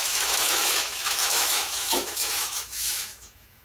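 Sheets of paper around a comic book rubbing and rustling as it is slid into place on a heat press platen by hand; the rustling dies away about three seconds in, with a faint click near the end.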